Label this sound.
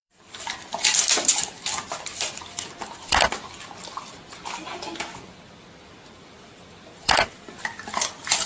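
knock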